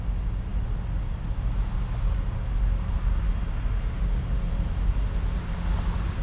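Low, steady rumble of two approaching EMD diesel locomotives, an SD70AC and an SD50, leading a freight train.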